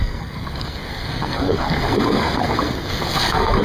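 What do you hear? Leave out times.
Kayak paddle strokes in calm pond water: the blades dip, splash and drip in irregular strokes.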